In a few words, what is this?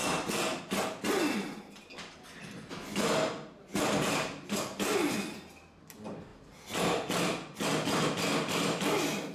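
scraping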